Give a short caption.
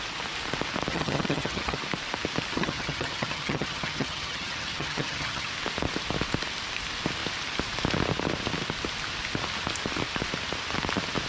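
Steady monsoon rain, a continuous hiss with many sharp drops striking close by.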